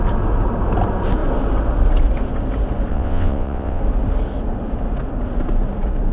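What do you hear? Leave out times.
Jeep Wrangler Rubicon driving while towing a trailer: steady engine and road noise.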